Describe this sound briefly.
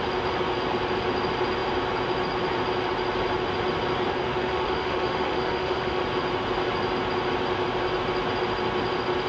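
Metal lathe running with a steady whine from its drive and gearing while the part is bored out.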